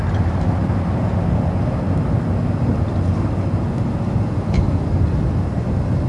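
Steady low rumble and hum of a Conrail diesel locomotive moving slowly along the track, with a few faint clicks.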